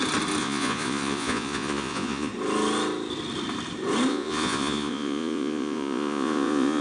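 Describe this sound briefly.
Ford GT's twin-turbocharged 5.4-litre V8 revving on a chassis dyno, its note climbing and falling several times. Over it.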